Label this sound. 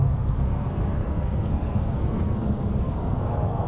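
motor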